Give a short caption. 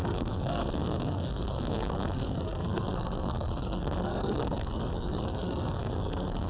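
Blade 350 QX quadcopter's brushless motors and propellers, a loud steady hum picked up by the camera riding on the drone, with wind on the microphone. The low hum strengthens in the later part as the drone climbs.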